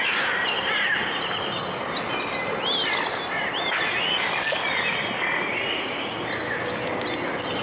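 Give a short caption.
Dawn chorus of several songbirds.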